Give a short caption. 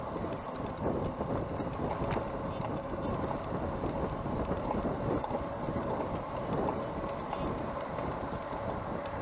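Steady rumble and rush of a bicycle rolling along a paved path, picked up by a bike-mounted action camera, with car traffic passing on the road alongside.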